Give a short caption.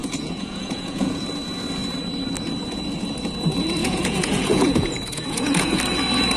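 Radio-controlled scale model BT tank driving: its drive motors whine steadily and its tracks clatter with many fine clicks.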